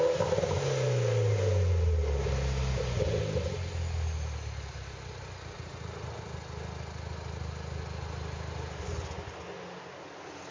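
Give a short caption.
BMW MINI R56's four-cylinder engine revved up and down again and again through an aftermarket Duell rear silencer and twin tailpipes.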